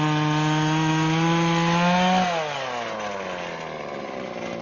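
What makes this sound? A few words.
auger engine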